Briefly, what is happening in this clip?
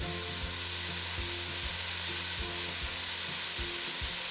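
Diced pork sizzling and frying in hot oil in a kazan with a steady hiss.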